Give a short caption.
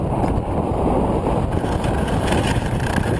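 Wind rushing over the microphone of a camera on board an RC glider that is gliding without power, its brushless motor burned out.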